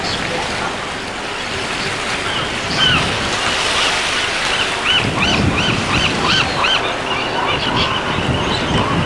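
Gulls calling in a rapid series of short arched cries from about two and a half seconds in, over a steady rush of wind and water.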